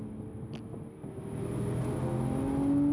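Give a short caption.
Porsche 991.1 Carrera's flat-six engine heard from inside the cabin, driven hard on track: its pitch climbs under acceleration and drops sharply at each upshift.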